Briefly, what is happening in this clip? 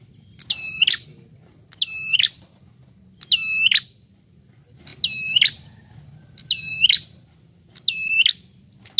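Ashy tailorbird (prenjak) calling over and over.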